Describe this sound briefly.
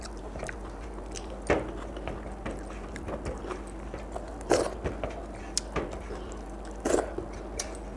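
Someone eating rice and chicken feet curry by hand: chewing and small crunches, with scattered irregular taps and scrapes of fingers and food on a steel plate.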